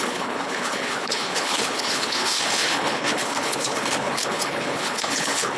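Light rustling and a few sharp clicks of disposable paper plates and plastic cutlery being handled, over a steady low hum.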